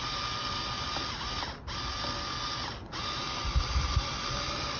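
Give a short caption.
Black+Decker electric screwdriver motor whining steadily as it drives a screw. It runs with a few brief stops.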